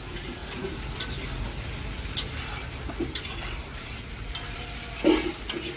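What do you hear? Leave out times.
Desi chicken pieces sizzling in an aluminium karai while being stir-fried in spice paste with a little water, the bhuna stage of a curry. A spatula scrapes and knocks against the pan in irregular clicks throughout.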